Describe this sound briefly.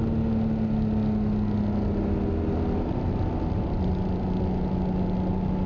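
Ruf CTR 'Yellow Bird' twin-turbo air-cooled flat-six under hard acceleration, heard from inside the cabin: the engine note climbs through the gears, dropping back at each upshift.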